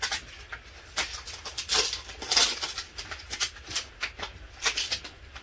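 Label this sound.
plastic packaging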